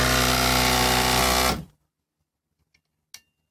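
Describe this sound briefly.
Electric motor spinning a homemade Gerard Morin pump generator.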